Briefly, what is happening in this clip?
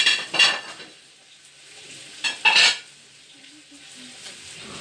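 Front-loading washing machine in its wash cycle, the drum tumbling wet laundry: a steady sloshing hiss of water with short, louder splashes and clatter several times.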